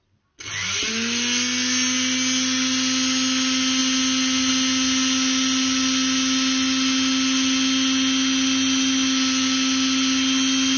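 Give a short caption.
Mixer grinder's bare universal motor.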